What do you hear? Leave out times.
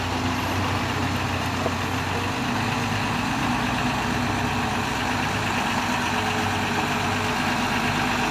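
Diesel engine of a pneumatic-tyred road roller running steadily at close range.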